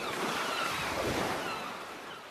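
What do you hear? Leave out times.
Surf washing onto a beach, with many short calls from a flock of seabirds over it.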